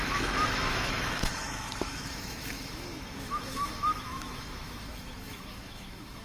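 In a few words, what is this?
bird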